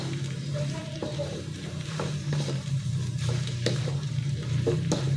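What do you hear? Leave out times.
Spatula stirring instant fried noodles and water spinach in a sizzling metal wok.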